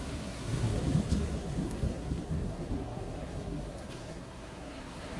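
Sea waves surging against a rocky shoreline: a deep rumble builds about a second in and fades over the next few seconds, over a steady hiss of moving water.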